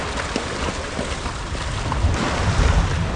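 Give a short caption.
Sea surf washing on a beach, with wind buffeting the microphone.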